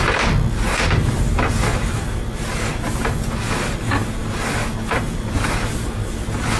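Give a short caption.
Sewer inspection camera's push cable being pulled back out of the drain line.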